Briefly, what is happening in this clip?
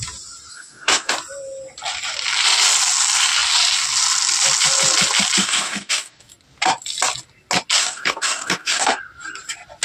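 Small black-powder-coated firework stars poured from a steel bowl into a mesh sieve.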